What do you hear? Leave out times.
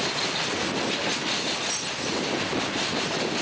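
Coal hopper cars of a long freight train rolling past: a steady, loud rush of steel wheels on rail with a rhythmic clickety-clack of wheels over rail joints.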